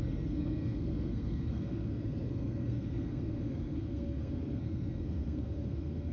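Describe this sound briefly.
Boeing 737 jet engines at takeoff thrust, heard from the cabin over the wing: a loud, steady rumble with a thin steady whine over it, through the takeoff roll, liftoff and initial climb.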